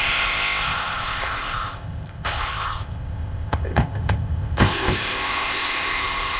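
Hart cordless screwdriver running with a steady whine, spinning out small 5.5 mm bumper-cover bolts. It stops about one and a half seconds in, a few light clicks follow, and it starts again about four and a half seconds in and keeps running.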